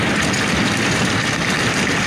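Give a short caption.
Steady rush of a hill stream's flowing water.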